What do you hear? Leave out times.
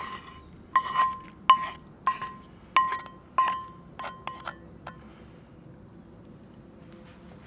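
A wooden spoon knocking mushrooms out of a small cast iron skillet onto a wooden plate.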